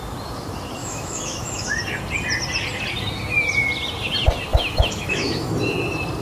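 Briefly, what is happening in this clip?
Songbirds chirping and whistling over outdoor background hiss.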